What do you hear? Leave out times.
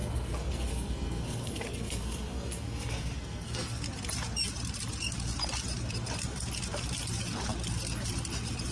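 Wire shopping cart being pushed over a concrete sidewalk, its basket and wheels rattling with many small clicks over a steady low rumble.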